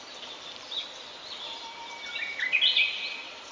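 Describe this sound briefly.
A small bird bathes in a shallow stream, its splashing a faint patter of drips and flicks over the trickle of water.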